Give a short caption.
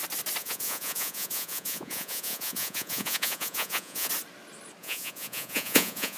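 Sanding of a part: a dense run of rapid abrasive rubbing strokes.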